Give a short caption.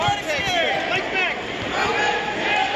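Spectators and coaches shouting encouragement over the hubbub of a crowded gymnasium during a youth wrestling bout, with a few dull thumps of bodies on the mat.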